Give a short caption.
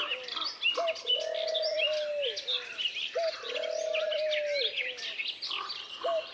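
A chorus of songbirds chirping and singing without pause.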